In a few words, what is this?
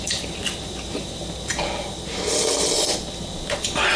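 slurping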